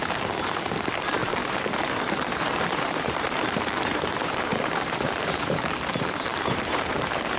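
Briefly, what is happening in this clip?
Steady rain falling and pattering on stone paving and gravel: an even hiss of many fine drops that doesn't let up.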